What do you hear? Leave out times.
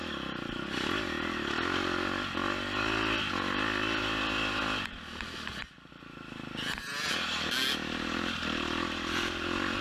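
Enduro dirt bike engine revving up and down as the rider works the throttle along a tight trail, with several brief drops where the throttle is shut off between bursts of acceleration.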